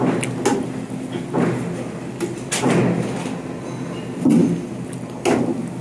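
Several irregular knocks and clacks of plastic as a concealed diverter body is pressed and seated onto plastic pipe fittings to check its fit.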